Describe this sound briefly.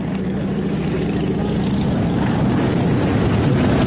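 Motorcycle engines idling and running along a street full of bikes, a steady low rumble that grows gradually louder.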